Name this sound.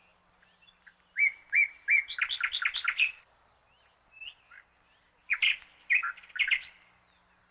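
bird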